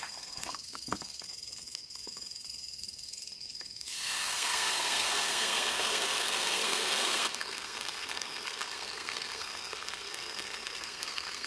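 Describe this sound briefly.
Food sizzling in a hot cast iron skillet over a charcoal shichirin grill.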